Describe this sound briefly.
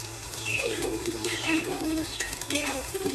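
Bird calls: short high chirps over a low wavering call, with a steady hum underneath.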